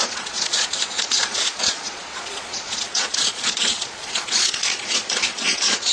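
Knife cutting a trout fillet away from the backbone, the blade scraping along the fish's bones in an irregular string of short, scratchy strokes.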